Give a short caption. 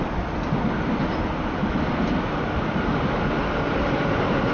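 Electric commuter train approaching on the line, its rumbling running noise growing steadily louder.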